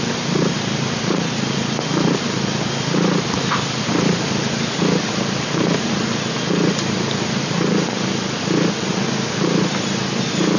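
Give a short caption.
Domestic cat purring faintly and steadily.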